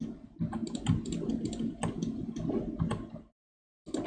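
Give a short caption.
Computer keyboard keys being pressed in quick irregular bursts, a dense clatter of clicks, with dead silence between the bursts.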